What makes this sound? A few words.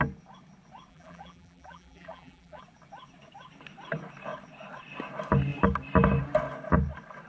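waterhen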